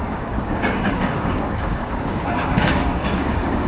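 Fat bike rolling over paving slabs, heard from the handlebars: a steady low rumble of the wide tyres with a few light clicks.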